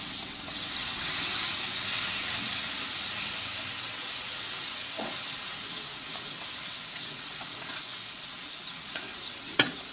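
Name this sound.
kitchen hiss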